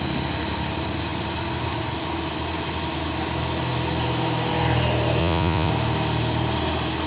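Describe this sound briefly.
Diesel engine of a loaded Mitsubishi Fuso Fighter cargo truck labouring up a hill, growing steadily louder as it approaches. A steady high whine runs underneath.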